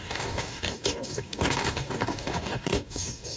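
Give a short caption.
Blocks of dyed gym chalk crushed and crumbled by hand: a steady run of irregular dry crunches and crackles as the blocks break and powder falls.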